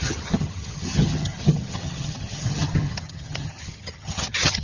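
Handling noise from a handheld phone camera moving around a car's interior: rustling with irregular knocks and thumps, a low rumble about one and a half seconds in, and a quick run of clicks near the end.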